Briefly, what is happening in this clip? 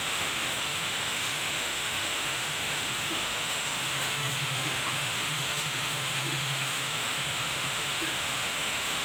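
Steady rain falling on leafy garden plants and a wet stone path: an even hiss with scattered faint drop taps.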